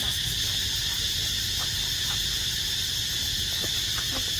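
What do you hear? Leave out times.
Steady outdoor insect chorus with a fast, even pulsing, the loudest sound throughout.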